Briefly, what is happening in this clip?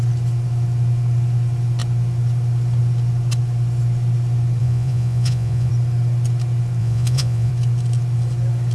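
A steady low hum under scattered small clicks and scrapes of metal tweezers picking at the cracked glass of a Samsung Galaxy S7's rear camera lens cover.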